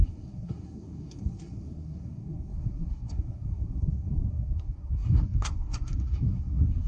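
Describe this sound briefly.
Wind buffeting the microphone on an open boat deck.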